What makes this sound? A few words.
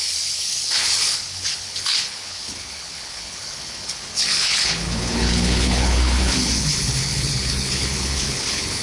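van engine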